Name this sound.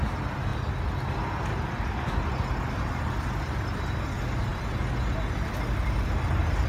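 ambient noise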